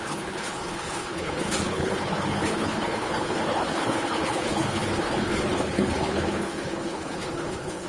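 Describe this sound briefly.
Interior noise of a Scania OmniCity double-decker bus on the move: the diesel engine drones steadily over road noise, its note shifting up and down several times as the bus drives on, with a few brief rattles.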